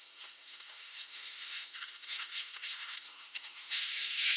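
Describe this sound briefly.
Hands rubbing and pressing a non-stick baking liner into an aluminium cake pan.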